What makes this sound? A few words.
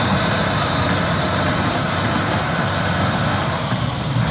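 bulldozer engine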